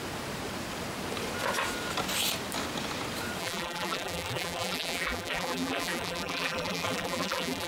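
Paper index cards being handled and swapped: a scattered run of soft rustles and small sharp clicks that starts about one and a half seconds in and grows busier in the second half.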